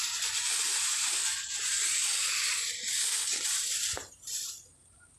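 Thin plastic carrier bag crinkling and rustling continuously as it is handled while taro shoots are gathered into it, stopping near the end.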